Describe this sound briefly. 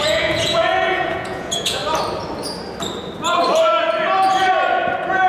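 Basketball game sounds in a large echoing gym: a basketball bouncing on the hardwood floor with players' and spectators' voices calling out throughout.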